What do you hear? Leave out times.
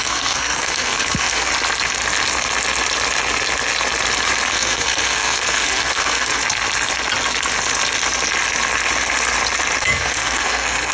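Marinated whole chicken sizzling steadily as it fries in a little oil in a stainless-steel pan over medium heat, with a few faint taps.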